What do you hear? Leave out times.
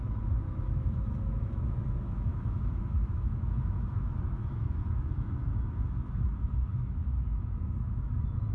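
Steady low road and engine rumble of a Volkswagen Polo driving at speed, heard from inside the car's cabin.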